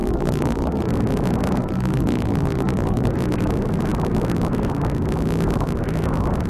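Sea-Doo personal watercraft running steadily at speed over choppy sea: a constant engine drone under the rush of wind and spray.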